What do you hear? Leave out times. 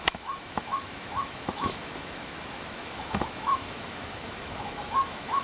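White-breasted waterhen calling.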